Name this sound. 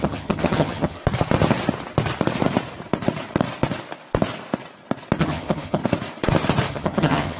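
fireworks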